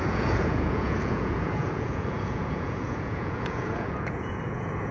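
Aircraft engine noise, a steady rushing that slowly fades as the plane moves away.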